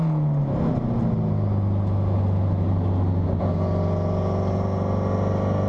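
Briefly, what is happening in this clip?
Interior sound of a roughly 514 wheel-horsepower Subaru STi race car's turbocharged flat-four engine on a hot lap.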